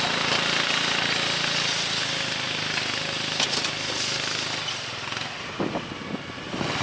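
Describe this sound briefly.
Engine of a field machine working soil, running continuously with a rattle.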